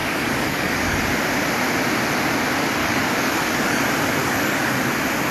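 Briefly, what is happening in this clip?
Sea surf breaking and washing up a sandy beach: a steady wash of small waves that swells and eases only slightly.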